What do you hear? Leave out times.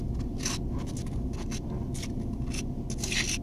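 Short scrapes of a small spoon against a glass bowl, scraping wet plaster slurry out into a plastic mold: about six brief strokes, over a steady low hum.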